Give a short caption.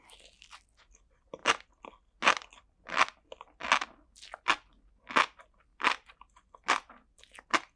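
Close-miked chewing of flying fish roe and sea grapes.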